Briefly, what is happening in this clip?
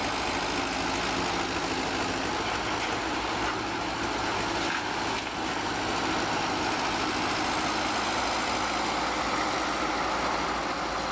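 Engine of a 1959 Menck M60 cable excavator running steadily.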